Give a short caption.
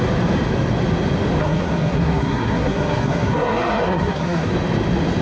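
Freight train of hopper cars rolling past, a steady rumble and clatter of wheels on rail throughout.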